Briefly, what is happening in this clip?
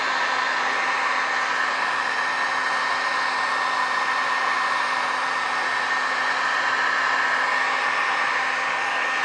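Handheld electric heat gun running steadily: a constant rush of air with a fixed whine from its fan motor, heating vinyl tint film so it can be stretched around a tail light.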